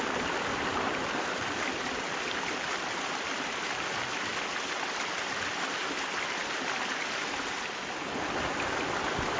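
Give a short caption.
Small waterfall cascading over mossy rock into a shallow stream: a steady rush and splash of running water.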